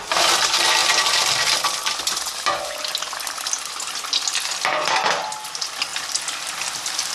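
Once-fried sweet potato slices tipped into hot oil for their second fry, sizzling loudly as they go in and settling into steady bubbling. This second fry drives off moisture left inside the slices to make them crisper. A couple of light knocks come about two and a half and four and a half seconds in.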